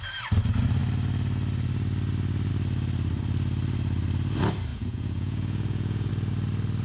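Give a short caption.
Ducati Panigale V2's twin-cylinder engine, breathing through an Akrapovic exhaust, started by its electric starter.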